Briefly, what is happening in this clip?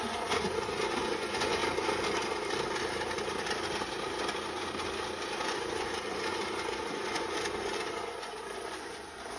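A 15 hp multi-material grinder running steadily while cow horns are fed in. Its hum is broken by a dense, irregular stream of sharp cracks and rattles as the horns are smashed down to fit through its 6 mm screen.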